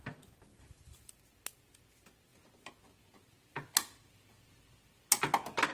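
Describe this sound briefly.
Metal hand tools clicking and clinking on an engine: a handful of separate clicks.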